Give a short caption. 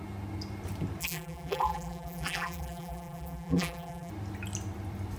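Water dripping in a bathtub: several separate, sharp plinks over a steady low hum.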